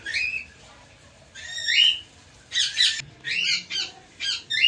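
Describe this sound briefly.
A bird calling repeatedly.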